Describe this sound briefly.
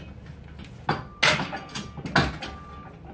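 Irregular metal clinks and knocks as steel receiver-hitch mounting brackets and bolts are handled and fitted by hand.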